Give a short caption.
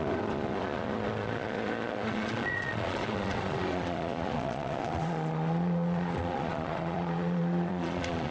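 Mitsubishi Lancer Evolution IX's turbocharged 2.0-litre four-cylinder engine heard from inside the cabin under hard driving, the revs climbing, holding and dropping again several times. Three short, high chirps are heard along the way.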